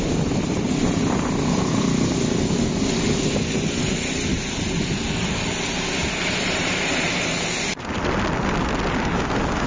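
Steady rush of wind and road noise coming in through an open car window while driving on wet roads in the rain. The sound drops out for an instant about seven and a half seconds in.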